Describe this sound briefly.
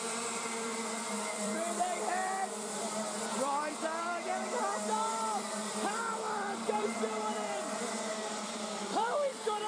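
A pack of Rotax Max 125 karts' single-cylinder two-stroke engines revving, many overlapping engine notes rising and falling as the karts brake into and accelerate out of the corners.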